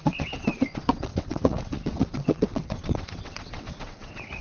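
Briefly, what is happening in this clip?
Footsteps on a walking path, a run of uneven steps.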